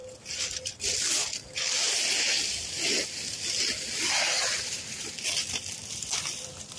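Irregular rustling and crackling with scattered sharp snaps, the loudest stretch of rustling about two seconds in.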